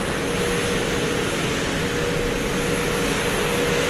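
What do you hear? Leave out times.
Jet airliner turbofan engines running with a steady rushing noise and a whine.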